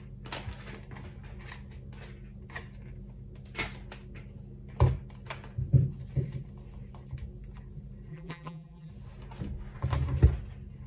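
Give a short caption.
Insulated antenna wire being wound by hand onto a plastic pipe: irregular clicks, rubs and knocks of the wire and pipe being handled on a wooden worktop.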